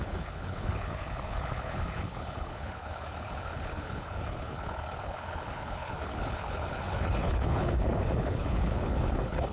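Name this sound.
snowcat engine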